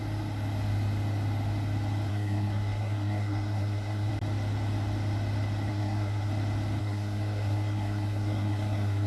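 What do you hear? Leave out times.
Heavy diesel engine of a bored-pile drilling rig running steadily at one even pitch, a deep constant hum.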